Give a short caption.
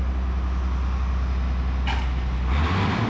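Tractor engine and feed mixer wagon running steadily while unloading feed into a cattle bunk.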